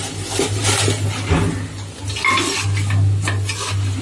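Handfuls of washed amaranth leaves being moved from a steel bowl into a metal pressure cooker pot: soft leafy rustling with light scattered knocks against the metal and one small clink about halfway through.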